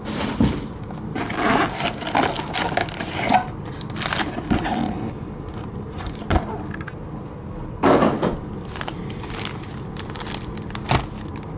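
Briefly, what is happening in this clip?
A cardboard trading-card box being pulled open and card-pack wrappers being torn and crumpled by gloved hands.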